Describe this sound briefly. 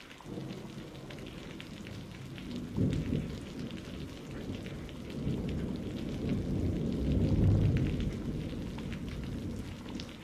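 Steady hiss of an airbrush spraying paint onto a masked plastic model.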